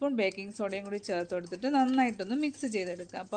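Speech: a woman talking without a break.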